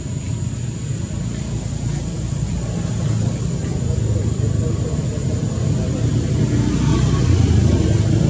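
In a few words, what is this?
vehicle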